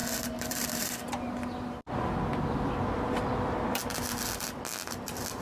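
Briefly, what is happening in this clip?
Electric arc welding: the arc crackles and spits while the welder hums steadily.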